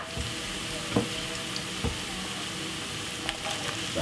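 Sliced carrots sizzling steadily in hot oil in a frying pan, with a few sharp clicks, the loudest right at the start.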